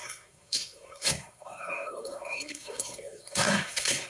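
Slime being kneaded and folded by hand, a blue slime pressed into a large green batch: wet squelching with sharp clicks and pops of trapped air, and a louder run of crackling pops near the end.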